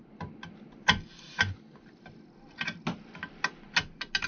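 Metal connector bars of a Kreg straight edge guide clicking and tapping as they are handled and fitted against the rails: irregular short clicks, the loudest about a second in.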